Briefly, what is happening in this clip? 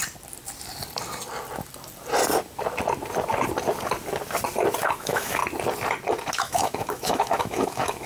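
Close-miked chewing and biting of grilled octopus skewer pieces: a dense run of wet clicks and mouth smacks, with a few short pauses.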